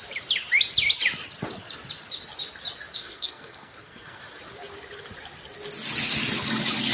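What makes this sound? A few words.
water tap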